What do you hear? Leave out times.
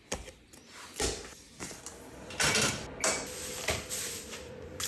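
Kitchen food-prep sounds with no speech.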